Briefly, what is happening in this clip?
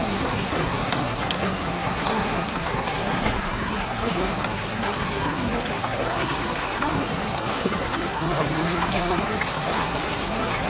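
Water trickling and splashing steadily through a swimming pool's grated overflow gutter.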